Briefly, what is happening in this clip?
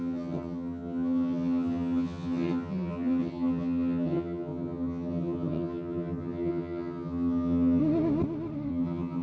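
Off-road rally car's high-revving engine labouring up a steep slope.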